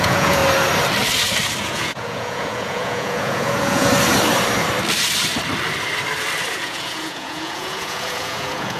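Battery-powered ride-on toy Corvette driving over asphalt: its electric drive motors give a steady whine over the rumble and scrape of hard plastic wheels on the road, with short hissing surges as the wheels slide.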